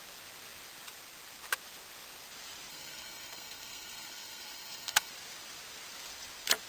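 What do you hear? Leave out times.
Hands winding vinyl electrical tape around a wooden shaft: scattered short clicks and small crackles from the tape and handling, a dozen or so spread irregularly, over a steady hiss.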